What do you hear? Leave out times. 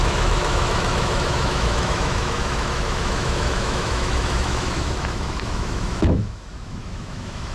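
2015 MINI One 1.2 three-cylinder turbo petrol engine idling steadily with the bonnet open.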